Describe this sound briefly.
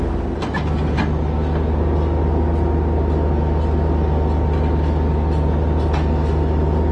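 Bobcat E26 mini excavator's engine running steadily under work, with a few sharp knocks and clanks.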